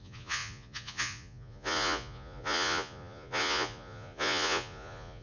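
Forceful breaths blown out through a KF94 face mask at a lighter flame, five in a row about a second apart, each a short hiss, after a few light clicks. This is a mask flame test: breathing hard at the flame to see whether air gets through the mask.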